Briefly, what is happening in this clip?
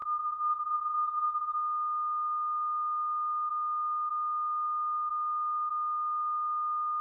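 Broadcast line-up test tone played with SMPTE colour bars: a single pure tone held at one pitch and one level without a break, the reference signal for setting audio levels before the programme.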